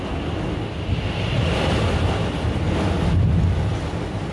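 Storm wind gusting and heavy rain lashing a fifth-wheel camper, heard from inside. A deep rumble of wind swells through the middle and eases near the end.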